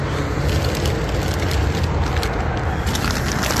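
Plastic bags crinkling and rustling as bagged action figures are handled in a plastic tote, with a short burst of crackling about three seconds in, over a low steady rumble.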